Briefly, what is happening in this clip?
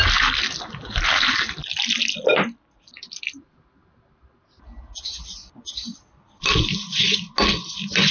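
Wet food-preparation sounds: sauce poured over a bowl of vegetables and the dish tossed, in short splashy bursts.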